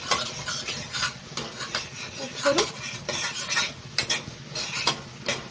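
Spatula stirring and scraping scrambled eggs around a kadhai in oil, in irregular strokes that knock and scrape against the pan, with a light sizzle underneath.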